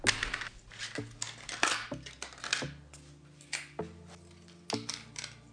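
Irregular metallic knocks and clanks of steel parts and tools being handled on a steel-topped workbench, each hit followed by a short ring.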